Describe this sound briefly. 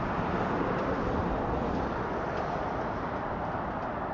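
Steady dual-carriageway traffic: a continuous tyre-and-road roar from passing cars and lorries. The low hum of heavy truck diesel engines swells in and out as the lorries go by.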